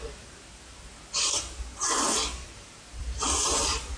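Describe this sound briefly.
A person slurping thick instant ramen noodles: four slurps, the first two close together, each a short hissing rush of air.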